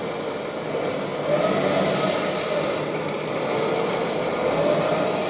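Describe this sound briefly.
Volvo refuse truck with a Farid rear-loader body working down the street: its engine and bin-lift and compaction hydraulics running.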